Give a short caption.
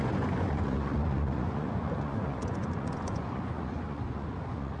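City street traffic.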